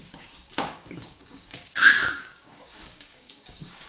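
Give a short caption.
A small dog and a crawling baby at play.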